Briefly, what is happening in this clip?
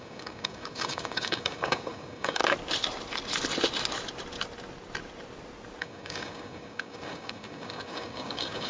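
Workbench handling noises: bursts of rustling and crinkling as a plastic arm piece and tape are handled, with thin metal rods and wire clinking, and a few sharp clicks.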